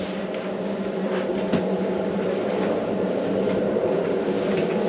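Steady low hum of a motor yacht's onboard machinery, growing slightly louder, with a few faint knocks.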